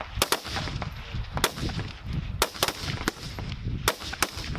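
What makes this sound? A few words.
rifle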